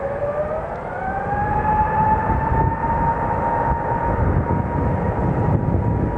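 Jet airliner's engines spooling up for takeoff: a whine rises in pitch over about two seconds, then holds steady over a loud rumble.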